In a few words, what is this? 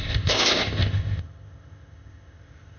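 machine gun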